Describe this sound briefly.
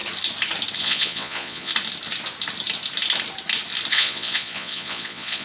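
A stream of water from a spout pouring into a barrel filled to the brim, a steady splashing gush into standing water.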